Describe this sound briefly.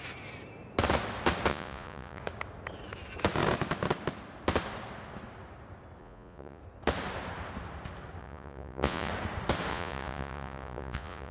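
Daylight fireworks display by La Tirrena Fireworks.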